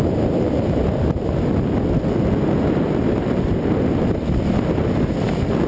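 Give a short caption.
Loud, steady wind buffeting on an action camera's microphone while moving at speed, a low, even roar with no clear engine note.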